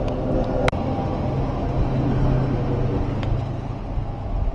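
Steady low rumble of road traffic and workshop background noise, with one sharp click about a second in and a fainter tick in the middle.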